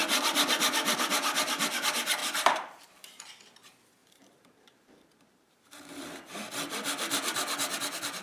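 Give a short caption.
Hand saw cutting through a mahogany board with quick, even rasping strokes, sawing off a rounded corner. There are two runs of sawing.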